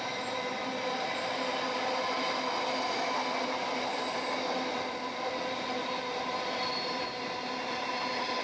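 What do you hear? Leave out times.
Container wagons of a long intermodal freight train rolling past at speed, steel wheels running on the rails, with steady high squealing tones from the wheels running through.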